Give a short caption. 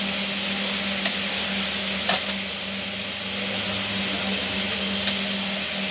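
A steady machine hum with hiss throughout.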